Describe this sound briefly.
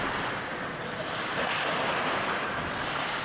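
Hockey skate blades scraping and carving across the rink ice.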